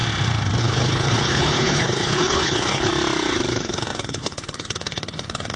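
KTM 450 EXC single-cylinder four-stroke enduro engine running and revving as the bike pulls away. About four and a half seconds in it drops to low revs, its separate firing pulses audible, as it rides off.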